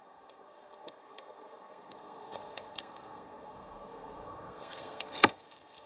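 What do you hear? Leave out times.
A knife blade tapping and clicking against the metal lid of a glass jar of tomato paste as the lid is pried to break its vacuum seal: a few sharp metallic clicks.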